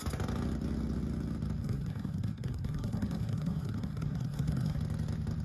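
Harley-Davidson Milwaukee-Eight 114 V-twin with a Fuel Moto Jackpot 2-into-1 exhaust starting up: a brief crank, firing in under a second, then a steady idle.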